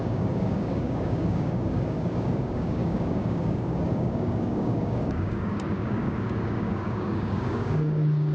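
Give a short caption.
Lamborghini Murciélago V12 accelerating hard.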